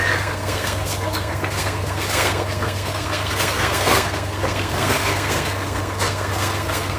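Chicken curry simmering in a pan on a gas hob, bubbling with irregular small pops, over a steady low hum.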